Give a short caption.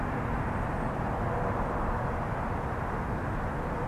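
Steady low outdoor rumble with a faint hum running under it, and a few faint ticks scattered through.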